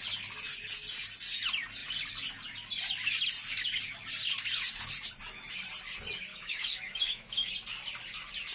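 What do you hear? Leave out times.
A flock of budgerigars chattering, with a dense, continuous stream of short squawks and chirps from many birds at once.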